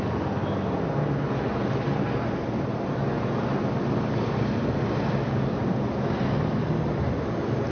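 Steady engine and traffic noise, with a low engine hum that rises and falls a little.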